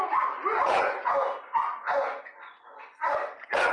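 Shelter dogs barking repeatedly, a run of short barks and yips with a loud burst near the end.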